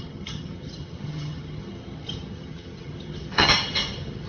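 Metal spoon clinking against a small ceramic sauce bowl: a few light taps, then a louder run of clinks near the end.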